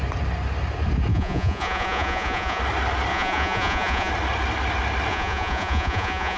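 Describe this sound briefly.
JR Shikoku 1550-series diesel railcar idling at the platform, a steady engine hum.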